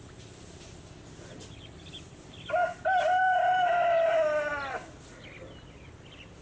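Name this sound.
rooster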